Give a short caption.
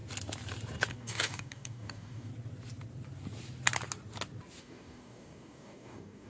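Plastic-wrapped packets crinkling and clicking as they are handled and straightened on a shop shelf, with a few sharp crackles.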